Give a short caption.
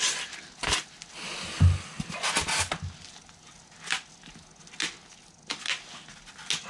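Scattered light clicks and taps of objects being handled and set down on a workbench.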